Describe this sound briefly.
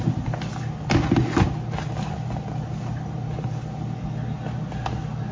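Kitchen handling sounds as all-purpose flour is fetched and spooned into a mixing bowl.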